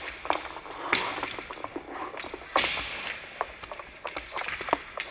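Ice hockey practice sounds: about half a dozen sharp knocks and cracks of sticks and pucks, the loudest about three seconds in, with hissing skate blades scraping the ice as the goalie drops and slides.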